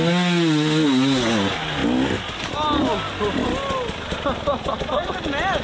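Dirt bike engine revving in long rising-and-falling swells for about two seconds, then dropping to a rough idle. Shouts and laughter come over it in the second half.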